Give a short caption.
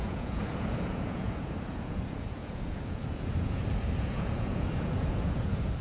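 Rough sea: big rolling waves breaking and washing up the beach, with strong wind buffeting the microphone.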